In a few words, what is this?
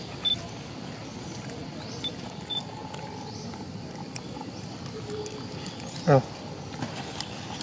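ambience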